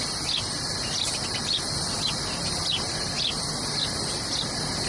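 Nature ambience: a steady high insect hum with short bird chirps repeating about twice a second.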